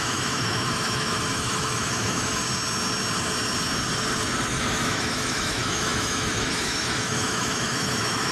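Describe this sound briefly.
T-45 Goshawk jet trainer's Rolls-Royce Adour turbofan running on the ground: a steady high-pitched turbine whine over a rushing jet noise.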